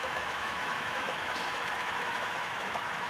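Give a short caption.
HO-scale model freight train rolling along the layout track.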